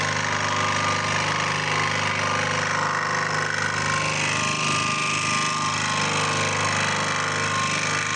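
Scroll saw running steadily, its fine blade rapidly reciprocating as it cuts a tight curve through a wooden board.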